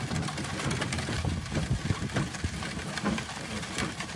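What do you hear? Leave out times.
Horse-drawn four-wheeled carriage rolling along the track: a steady rumble of the wheels with rapid clatter and clicks.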